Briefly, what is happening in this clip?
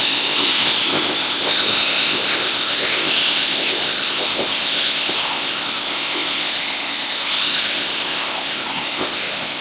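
Parkside PHDS 110 A1 Silent pressure washer running: a steady motor-pump hum under the hiss of its water jet spraying onto a car.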